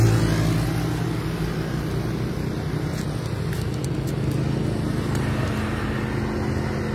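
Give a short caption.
Road traffic: a steady engine rumble with vehicles passing by.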